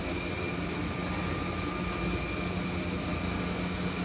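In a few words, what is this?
machinery hum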